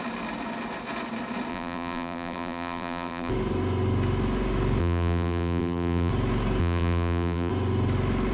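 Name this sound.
lathe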